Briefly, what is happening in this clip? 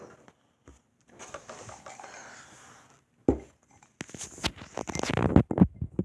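Handling noise.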